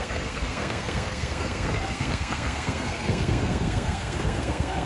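Wind buffeting the microphone in a gusting low rumble, over the wash of breaking surf.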